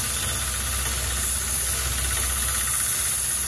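Belt grinder running with a steel axe bit held against its belt, a steady grinding hiss over the motor's hum. The belt is worn almost bare of grit, so it is polishing the edge more than cutting it.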